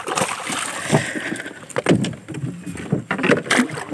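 Water splashing beside a small boat as a hooked fish is brought to the landing net, with several short knocks against the boat.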